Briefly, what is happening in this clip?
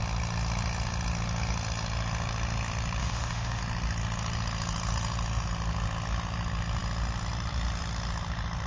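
Tractor engine running steadily at a tractor pull.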